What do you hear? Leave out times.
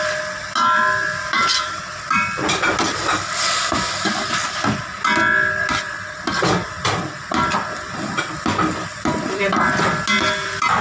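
A metal spoon stirring sautéing chicken in a large aluminium rice-cooker pot.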